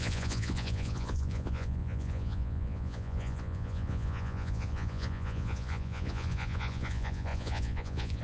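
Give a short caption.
Shiba Inu panting steadily while walking on a leash, with faint ticks of steps on the concrete path.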